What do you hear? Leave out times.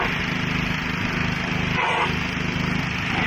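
Engine-driven pressure washer running while its wand sprays water over a planter.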